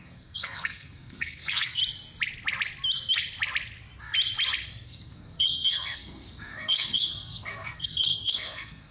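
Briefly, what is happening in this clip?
Rain quail and common quail calling.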